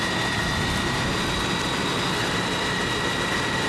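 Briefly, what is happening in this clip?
Fire engine running its water pump: a steady engine drone with a constant high whine.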